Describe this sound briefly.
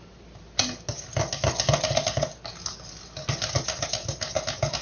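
A hand working a thick, sticky paste of ground peanuts and melted chocolate in a glass bowl. It is heard as faint bouts of rapid soft ticking, four in all, with short pauses between.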